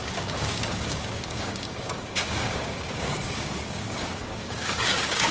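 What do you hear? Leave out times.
Unimat 09 track tamping machine at work: a steady diesel and hydraulic drone.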